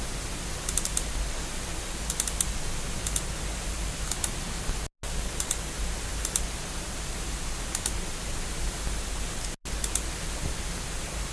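Computer mouse clicking: a handful of single and double clicks, faint over a steady low hum, with the sound cutting out briefly twice.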